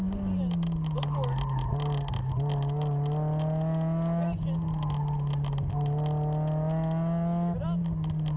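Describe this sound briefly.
Mazda Miata's four-cylinder engine, heard from inside the car during an autocross run, its revs climbing and dropping over and over as it accelerates between cones and lifts for turns.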